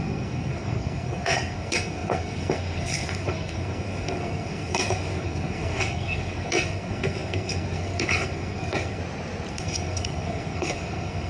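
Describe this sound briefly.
A metal fork clinking and scraping on a plate while eating: about nine sharp, irregular clicks over a steady low hum.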